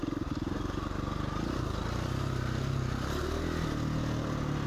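KTM 350 EXC-F dirt bike's single-cylinder four-stroke engine running under way. Its revs drop in the first second or two, then it runs steadily at lower revs.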